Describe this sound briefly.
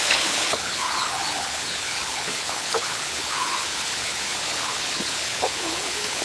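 A knife cutting green vegetable stalks on a wooden board: a few separate, irregular chops and knocks over a steady background hiss, with small birds chirping faintly.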